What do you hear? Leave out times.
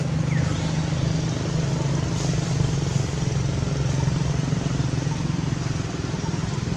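Steady low engine rumble of motor traffic, such as a motorcycle on the road, over outdoor ambience.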